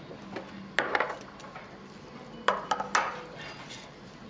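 Crockery and cutlery clinking and clattering, in two clusters of sharp clinks about half a second in and again about two and a half seconds in.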